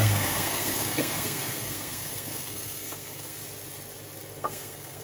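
Water poured into a pot of hot oil with fried garlic and chilli hissing and sizzling, the sizzle fading steadily as the water takes up the heat. A couple of faint taps near the end.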